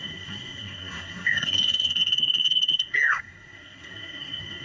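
Caged sirtu songbird singing a long, high, steady whistle that swells and turns into a fast trill over about three seconds, then breaks into a loud, sharp note sliding steeply downward. A fainter high whistle follows near the end.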